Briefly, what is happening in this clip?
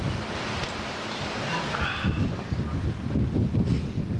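Wind buffeting a camcorder microphone: an uneven, gusting low rumble, with a few faint clicks.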